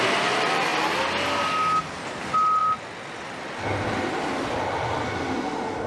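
Heavy truck's diesel engine running close by, its pitch rising as it revs, then two steady, evenly spaced beeps of a reversing alarm. From about three and a half seconds in, a quieter low pulsing sound takes over.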